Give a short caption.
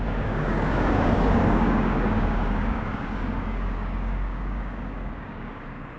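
A car driving past.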